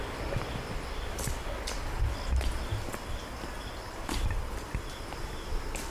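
Footsteps of a hiker on a rocky trail: irregular scuffs, clicks and soft thuds a second or so apart, with insects chirring faintly and steadily behind.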